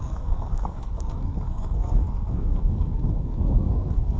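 Wind buffeting the microphone: a loud, gusty low rumble.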